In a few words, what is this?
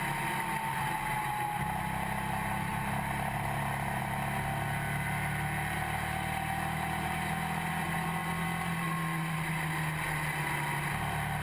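race car engine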